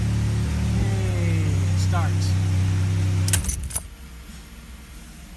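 The Chevy Captiva's V6 turning over on the starter for about three and a half seconds, then stopping suddenly. The car now cranks, after failing to crank with a bad HVAC control head. A short jangle of keys in the ignition follows as the key is let go.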